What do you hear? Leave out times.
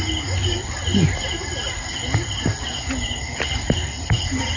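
Crickets chirping in a steady pulsing rhythm, with a continuous high insect trill behind them.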